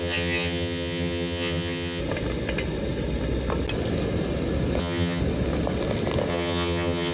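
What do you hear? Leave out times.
Metal tongs clicking against an aluminium pot and a glass jar as wet blanched grape leaves are lifted out of the water and packed into the jar.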